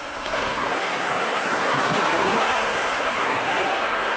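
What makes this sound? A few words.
sea waves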